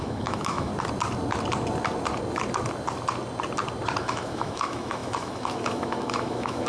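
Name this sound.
horse hooves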